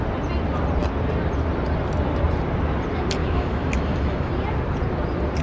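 Ambience of a busy open-air eating area: a steady background hum with a faint murmur of other diners' voices, broken by a few short, light clicks.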